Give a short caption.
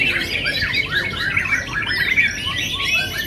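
Many white-rumped shamas (murai batu) singing at once in a dense chorus of overlapping whistles, trills and chirps, with no pauses.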